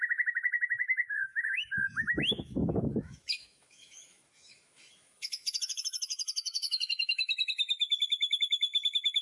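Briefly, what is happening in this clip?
White-rumped shama singing 'kretekan': long runs of very fast, rattling repeated notes, several of them sliding down in pitch, broken by short pauses.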